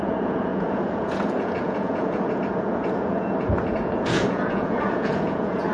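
Steady running noise of a Keihin-Tohoku line electric commuter train, with a few sharp clicks and a brief low thump.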